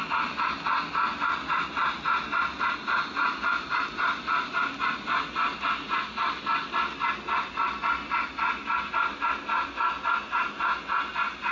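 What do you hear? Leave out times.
Model steam locomotive sound from the DCC sound decoder in an OO gauge LMS steam engine.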